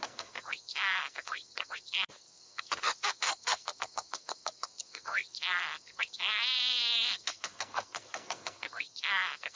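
Scaly-breasted munia singing: runs of quick clicking notes broken by long, wavering drawn-out whistles, one about a second in and another about six seconds in.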